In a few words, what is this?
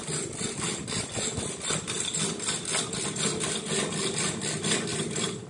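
chain hoist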